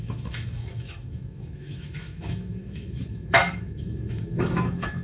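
Light kitchen clatter of pots and utensils being handled: a few scattered clicks, with two sharper knocks about three and a half seconds in and near the end, over a steady low hum.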